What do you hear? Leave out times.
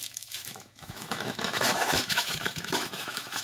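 Trading card pack's foil wrapper being torn open and crinkled by hand: irregular crackles and rustling.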